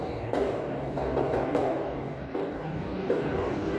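Chalk writing on a blackboard: a run of short scratchy strokes, each starting with a light tap, as a word is written, over a low steady hum.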